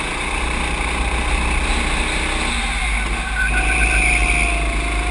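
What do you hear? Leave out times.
Go-kart engine heard from onboard the kart at racing speed, its pitch rising and falling as it accelerates and slows, over a heavy low wind rumble on the microphone.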